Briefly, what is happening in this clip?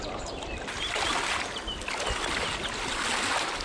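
River water flowing, a steady rushing wash with occasional brief splashes.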